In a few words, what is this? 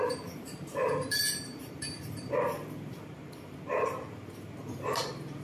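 animal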